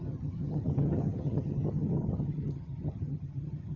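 Wind buffeting the microphone: a loud, irregular low rumble that swells about a second in and eases toward the end.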